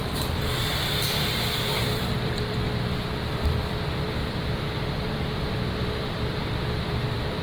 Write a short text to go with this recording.
Visitor Center, Many tourists, Wait boat